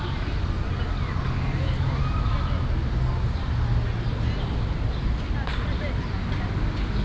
Wenzhou Park, Taoyuan Dist. - in the Park
Children's play area, Croquet, birds sound, traffic sound
Taoyuan City, Taiwan, 18 July 2017, 16:34